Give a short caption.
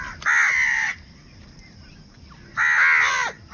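A flock of house crows cawing repeatedly, several birds calling in quick runs and over one another.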